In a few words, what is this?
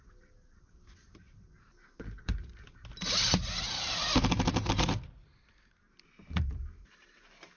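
drill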